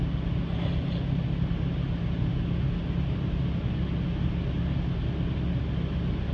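Chevrolet K20 pickup's engine idling steadily, still cold after a hard start, heard from the cab.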